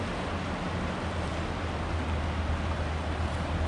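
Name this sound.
river rapids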